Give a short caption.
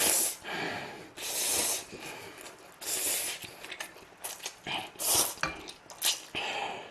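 A man slurping spicy instant ramen noodles in repeated noisy pulls.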